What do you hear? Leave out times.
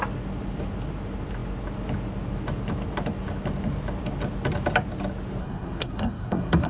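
Screwdriver turning out a screw from the F1 gearbox pump motor's mounting, making sharp metal clicks.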